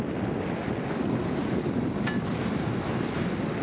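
Steady wind noise on the microphone over the running sound of a sport-fishing boat and water churning at its stern.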